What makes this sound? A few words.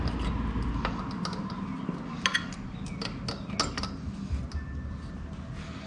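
ratchet wrench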